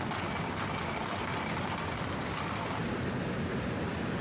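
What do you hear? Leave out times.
Steady rain falling, with scattered drops pattering.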